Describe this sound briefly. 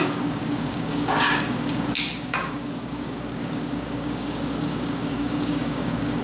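Butter sizzling as it melts and foams in a hot nonstick frying pan, over a steady low hum.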